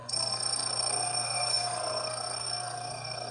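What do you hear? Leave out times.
Electric motor of a home-built drill bit sharpener switched on, running its grinding wheel with a steady hum.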